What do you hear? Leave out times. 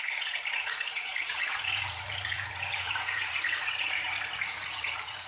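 Green chillies and ginger-garlic paste frying in hot mustard oil in a pan: a steady, crackling sizzle.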